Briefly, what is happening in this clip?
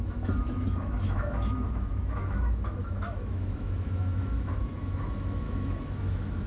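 Excavator engine and hydraulics running steadily, heard from inside the cab.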